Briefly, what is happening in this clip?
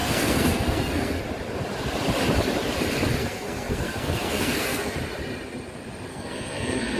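Electric-hauled passenger train passing close by.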